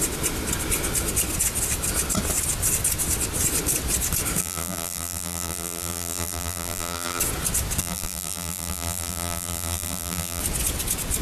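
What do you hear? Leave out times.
Close-miked hands rubbing and brushing softly, with a few light taps, for most of the stretch.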